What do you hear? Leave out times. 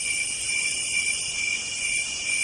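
Night chorus of singing insects, which the uploader calls cicadas. A steady, rapidly pulsing chirp runs underneath.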